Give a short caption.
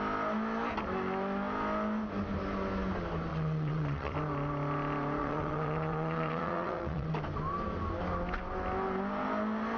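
BMW M3 E30 Group A rally car's S14 four-cylinder engine, heard from inside the cabin, revving hard. Its pitch climbs and drops again and again as the car shifts up and down through the gears.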